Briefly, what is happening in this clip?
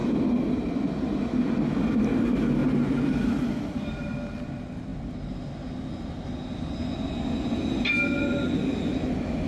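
Alstom Citadis tram running along the track.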